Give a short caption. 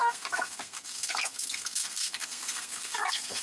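Packing foam and bubble wrap being pulled off a boxed machine, played back sped up: irregular squeaky rubbing of the foam and sharp crinkles of the plastic.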